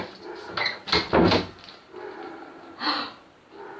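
A door being handled: a few short knocks and scrapes, the loudest about one and a half seconds in.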